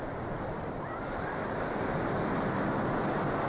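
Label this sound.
ocean surf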